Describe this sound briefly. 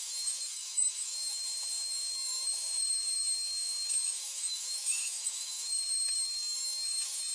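Router mounted under a router table running at full speed with a steady high whine, its pitch dipping slightly several times as a roundover bit cuts the edges of pine boards.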